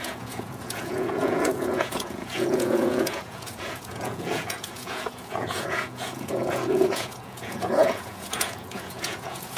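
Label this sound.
dog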